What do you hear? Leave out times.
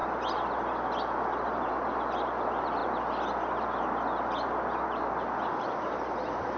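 Small songbirds giving short, sharp, high chip notes, several in quick succession and scattered irregularly, over a steady rushing background noise.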